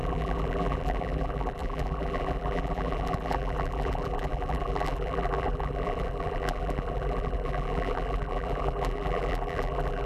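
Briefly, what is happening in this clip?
Steady rush of wind and tyre noise from a road bike rolling at speed, the wind buffeting a handlebar-mounted camera's microphone.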